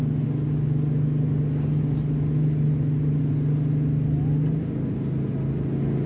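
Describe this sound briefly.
RIB boat's engine running steadily under way, with low rumble from the hull on the water.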